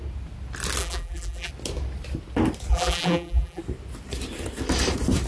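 Plastic bags around CGC graded comic slabs crinkling and rustling as a slab is handled and pulled out of its cardboard shipping box, with a few sharper knocks from the hard plastic cases. It starts about a second in and gets busier near the end.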